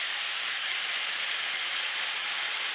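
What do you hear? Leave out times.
Two battery-powered Plarail toy trains, a full-length E5 Hayabusa and E6 Komachi set, running together on plastic track. Their small motors, gears and wheels make one steady, unchanging noise.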